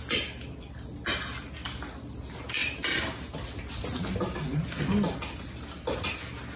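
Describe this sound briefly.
Forks clicking and scraping against dinner plates during a meal, in scattered irregular taps of varying loudness.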